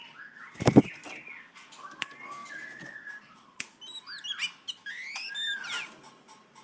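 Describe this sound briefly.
Oriental magpie-robin calling: a string of short whistled notes that slide up and down.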